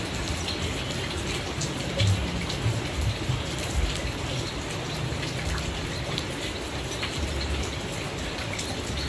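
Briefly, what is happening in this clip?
Steady rain falling through a leafy tree, with many small, sharp drop taps scattered through the hiss.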